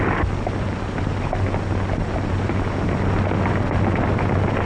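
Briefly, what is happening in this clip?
Hooves of two horses clopping irregularly on stony ground as they walk on. Under them runs the steady hiss and low hum of an old optical film soundtrack.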